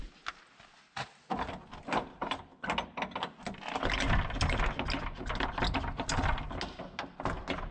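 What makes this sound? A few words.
footsteps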